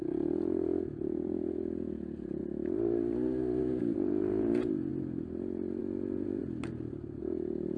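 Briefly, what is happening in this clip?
Four-stroke enduro dirt bike engine climbing a rough trail, its note swelling and dropping with the throttle.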